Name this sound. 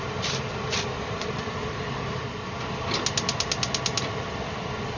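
salt grinder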